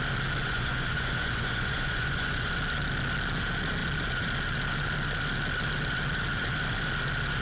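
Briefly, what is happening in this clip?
Indian 101 Scout's V-twin engine running steadily while the motorcycle is ridden along, with wind rush on the microphone.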